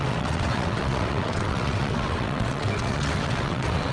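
A volleyball knocking a few times against the hard floor of an echoing sports hall, with a sharper, louder impact near the end, over steady hall noise.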